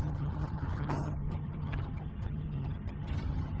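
Steady rumble of road traffic on a multi-lane road, with a few short clicks and rubs from a handheld camera being swung around.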